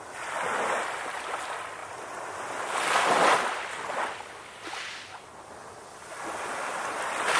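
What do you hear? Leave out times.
Ocean surf: waves breaking and washing up the shore.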